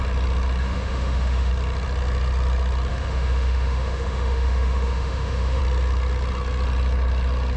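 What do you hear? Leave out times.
Vintage farm tractor's engine idling steadily with a deep low rumble.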